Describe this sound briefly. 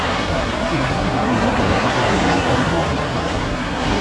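Ocean surf breaking and washing on a beach, a steady rush, with wind buffeting the microphone.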